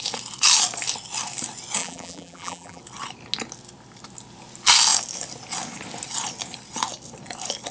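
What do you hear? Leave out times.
Yugwa, Korean fried glutinous-rice crackers coated in puffed rice, bitten and chewed close to the microphone.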